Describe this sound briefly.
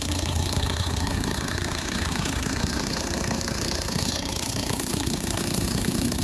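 A motorboat's engine running steadily under way.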